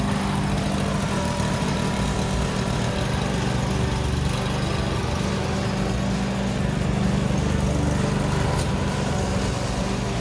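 Masport walk-behind petrol lawn mower running steadily at constant speed as it is pushed across grass, cutting.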